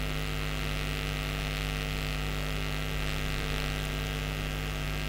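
Steady electrical hum, a stack of even tones with a faint hiss over it and no other sound.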